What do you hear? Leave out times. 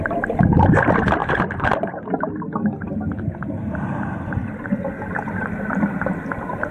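Scuba diver breathing on an open-circuit regulator underwater.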